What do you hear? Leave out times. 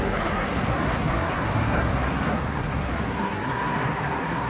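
City street traffic: cars passing on a multi-lane road, a steady wash of tyre and engine noise.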